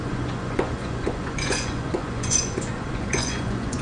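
Metal fork clinking against a ceramic plate during eating: several short, light clinks, the sharpest a little after the middle.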